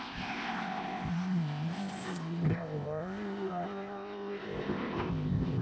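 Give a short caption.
Rally car engines revving hard as the cars pass one after another, the engine pitch climbing through the gears and dropping again on the lift-off and downshifts.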